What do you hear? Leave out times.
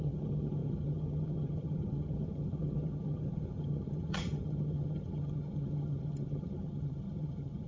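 Plastic electric kettle at a rolling boil, the water bubbling in a steady low churn.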